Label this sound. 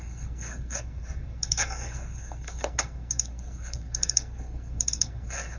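computer mouse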